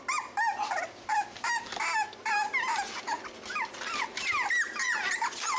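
Six-week-old Cavalier King Charles Spaniel puppies whining and yipping: repeated short, high-pitched squeaky calls several times a second, coming faster and overlapping from about four and a half seconds in.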